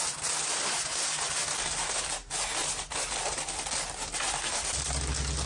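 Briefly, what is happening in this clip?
Kitchen handling sounds.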